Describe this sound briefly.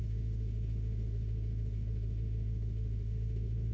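BMW E70 X5M's twin-turbo V8 idling steadily after a cold start, its exhaust note coming through catless downpipes and an MR Supremo exhaust.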